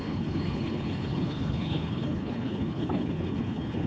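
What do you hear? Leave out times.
Steady low roar of a gas burner under a wide iron kadai of deep-frying battered pieces, with the oil sizzling faintly.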